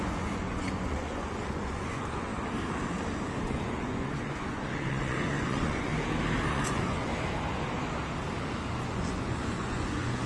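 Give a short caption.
Steady city road traffic: car engines and tyres on the street alongside, with vehicles swelling louder as they pass by.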